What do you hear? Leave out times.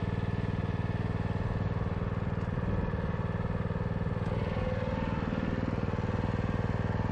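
Small gas engine of a hydraulic log splitter running steadily.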